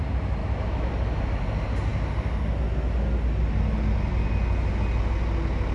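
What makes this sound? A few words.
bus engine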